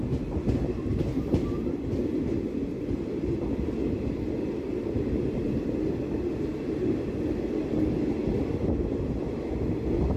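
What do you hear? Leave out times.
Indian Railways train running along the track.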